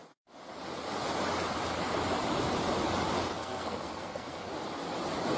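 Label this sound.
ocean waves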